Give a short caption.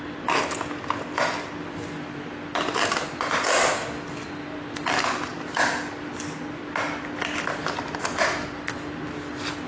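AA batteries being pressed one by one into the plastic battery compartment of a toy drone's remote control: irregular sharp clicks and clacks of the cells against the spring contacts, the plastic and each other, over a faint steady hum.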